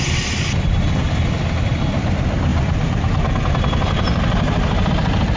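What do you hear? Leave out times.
Cargo autorickshaw engine running with a steady, fast-pulsing rumble as the three-wheeler crawls over a rough, waterlogged road.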